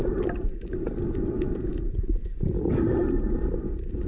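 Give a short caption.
Muffled underwater sound picked up through a waterproof camera housing: a steady low rumble of moving water, with scattered clicks and knocks throughout.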